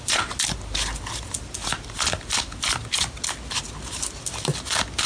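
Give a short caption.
An Animal-Wise Tarot deck being overhand-shuffled by hand.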